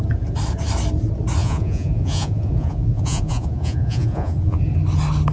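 Sharpie permanent marker drawing on paper: faint, irregular strokes of the felt tip as a line is drawn.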